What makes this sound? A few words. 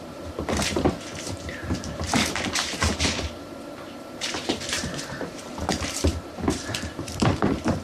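kitten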